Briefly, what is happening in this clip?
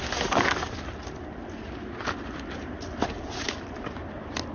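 Footsteps of a hiker walking on a trail.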